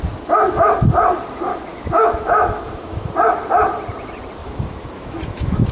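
A dog barking in short groups of two or three barks, with pauses of about a second between groups.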